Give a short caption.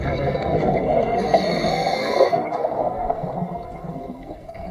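Scuba diver breathing through a regulator underwater: a short hiss on each inhale.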